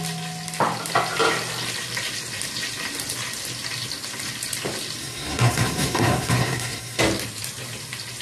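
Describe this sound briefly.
Vermicelli, onions and rice frying and sizzling in a pot while being stirred with a spoon, with scattered knocks of utensils against the pots. The loudest clatter.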